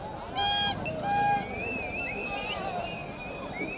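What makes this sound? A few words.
horn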